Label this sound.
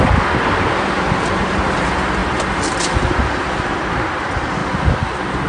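rustling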